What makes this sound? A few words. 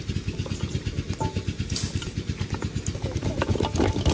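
small engine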